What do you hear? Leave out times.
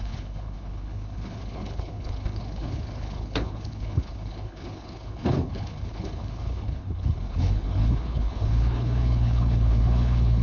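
Land Rover Series 3 engine running.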